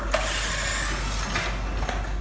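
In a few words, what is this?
power screwdriver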